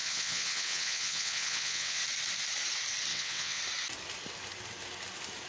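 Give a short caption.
Model Southern Pacific 4449 Daylight steam passenger train running past close by.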